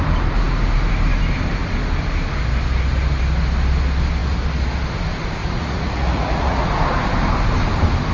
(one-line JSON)
{"title": "Sanxia, New Taipei City - Old abandoned house", "date": "2012-07-08 08:17:00", "latitude": "24.88", "longitude": "121.38", "altitude": "95", "timezone": "Asia/Taipei"}